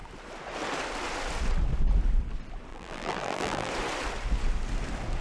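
Bow wave of a sailing boat rushing and splashing along the hull, swelling twice as the bow pushes through the swell, with a low rumble of wind on the microphone.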